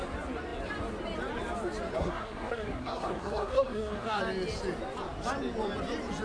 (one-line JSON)
{"title": "Nakasero Market, Kampala, Uganda - Among the traders...", "date": "2010-07-10 07:05:00", "description": "An early morning stroll among the vegetable stalls of busy Nakasero Market… it’s hard to make a way through the crowd; many traders display their merchandise on plastic sheets on the floor, man carrying heavy crates and sacks are rushing and pushing their way through…", "latitude": "0.31", "longitude": "32.58", "altitude": "1181", "timezone": "Africa/Kampala"}